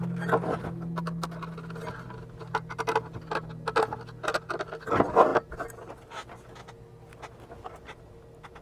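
Scratching, clicking and tapping of hands working on a sheet-metal fan bracket and small rubber isolation grommets. The handling noise is busiest around five seconds in, then thins to occasional light clicks.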